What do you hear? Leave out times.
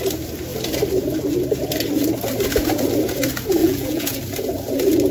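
A flock of Pakistani and Indian high flyer pigeons cooing continuously in a small room, many low, overlapping coos.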